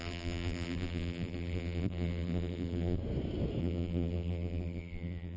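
Gaui X5 electric RC helicopter spooling down after landing: from about halfway in, the motor and rotor whine falls steadily in pitch, with another falling whine near the end. Heavy wind rumble on the microphone runs underneath.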